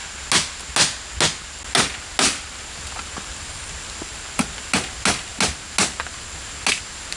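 Blade chopping into wood, sharp strikes about two a second. A run of seven strikes, a pause, then six more.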